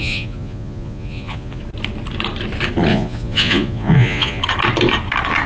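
A small plastic toy accessory and a die-cast toy car being handled: a string of light clicks and rattles. The handling is sparse at first and comes thicker from about two and a half seconds in.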